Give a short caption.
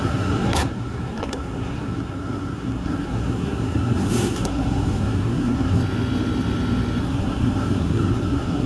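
Steady hum of commercial bakery equipment, fans and refrigeration, with several constant low tones. A few sharp clicks and knocks stand out.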